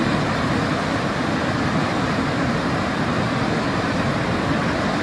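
River rapids: whitewater rushing over rocks in a steady, unbroken roar.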